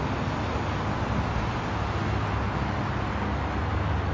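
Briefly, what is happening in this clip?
Steady noise of heavy freeway traffic, tyres and engines together, with truck engines droning as they pass.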